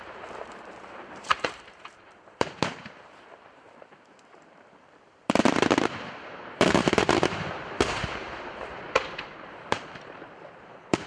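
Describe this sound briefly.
Daytime aerial firework shells bursting overhead in a string of sharp bangs. A few separate reports come first.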